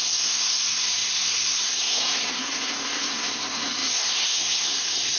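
Water running hard and steady from a tap, a little louder again about four seconds in.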